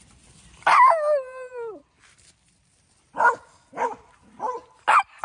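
A dog barking: one drawn-out bark about half a second in that falls in pitch, then a run of five short barks near the end, the last trailing off. The dogs are waiting for the frisbee to be thrown.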